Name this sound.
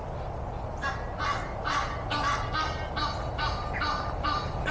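bird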